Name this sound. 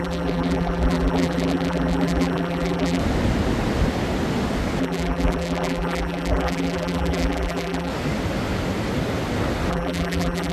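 waterfall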